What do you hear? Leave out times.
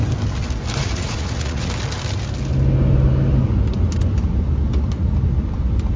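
Pickup truck with a Duramax 6.6 diesel driving in heavy rain, heard from inside the cab. There is a steady low rumble of engine and road.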